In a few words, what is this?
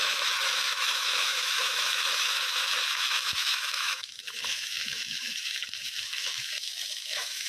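grinding stone, frying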